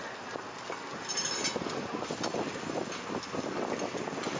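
Kitchen noise at a flat-top griddle: a steady sizzle with a metal spatula scraping and tapping on the hot plate.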